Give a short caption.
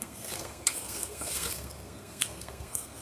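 Cut pumpkin stems being dropped by hand into a wok of hot water and boiled potatoes, landing with a run of soft, irregular patters and small wet splashes.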